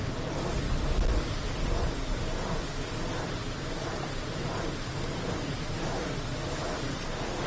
Recorded on a windy day at the wind turbine up at Vårdkasen in Härnösand. The recording was made with two omnidirectional microphones